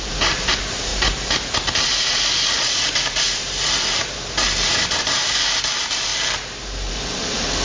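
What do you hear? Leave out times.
A welder runs with a steady drone.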